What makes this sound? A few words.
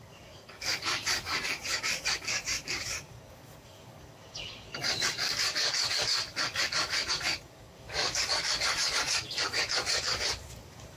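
scraping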